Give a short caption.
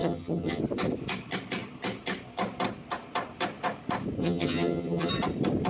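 Hand hammer striking a steel block set in a truck fifth-wheel plate's kingpin throat.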